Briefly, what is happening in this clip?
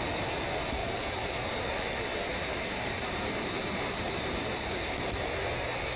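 Steady, loud hissing noise like rushing air or static.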